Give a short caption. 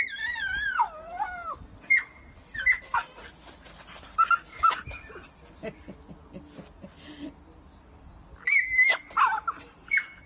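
French Bulldog whining and yelping in high-pitched cries.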